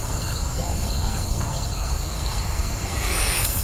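Insects chirping steadily at two high pitches over a low rumble, with a short rising high note about three seconds in.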